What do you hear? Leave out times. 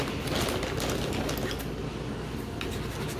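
Plastic zip-top bag of crayons rustling, with crayons clicking against each other as a hand rummages through it for another crayon: scattered light clicks and a couple of short crinkles.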